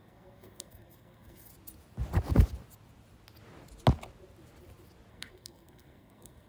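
Handling noise close to the microphone: a few light clicks, then a cluster of knocks about two and a half seconds in and one sharp knock a second and a half later.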